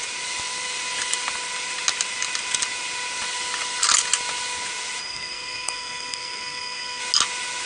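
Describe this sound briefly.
Sparse faint clicks and taps of small metal parts being handled, a few at a time.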